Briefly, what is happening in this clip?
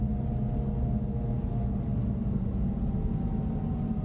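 Scania K440 coach's 13-litre inline-six diesel running.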